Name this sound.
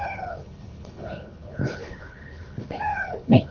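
cat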